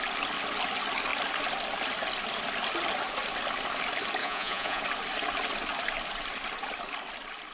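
Aquarium water trickling and splashing steadily, fading out near the end.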